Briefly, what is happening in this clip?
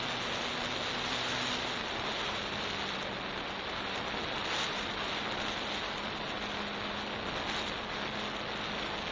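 Steady rush of airflow over the microphone of a camera riding on a Trainstar Exchange RC plane in flight, with the plane's brushless electric motor and propeller humming at a steady pitch underneath.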